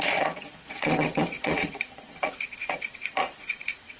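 Irregular clicks and knocks as a Salamander electric water pump is handled and turned over on a wooden workbench, about a dozen sharp knocks with the loudest about a second in. No steady motor hum: the pump is not running.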